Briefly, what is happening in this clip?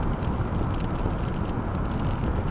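Steady wind rumble and road noise from riding along a paved road, with the wind buffeting the camera's microphone.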